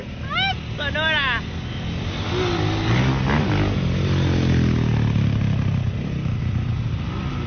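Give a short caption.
Small street motorcycle engine running and revving as it is ridden off, its pitch rising and falling with the throttle. People laugh and talk around it.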